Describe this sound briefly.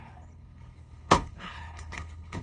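Axe splitting firewood.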